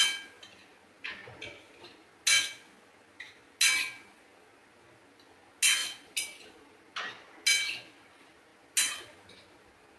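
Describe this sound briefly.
A stirring spoon clinking and scraping against a stainless steel kadai as spiced vegetables are mixed: about a dozen sharp, irregular metallic clinks, each ringing briefly.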